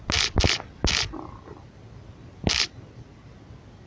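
Fingertip taps on a smartphone's on-screen keyboard while a word is typed. There are four sharp taps, three close together in the first second and one more about two and a half seconds later.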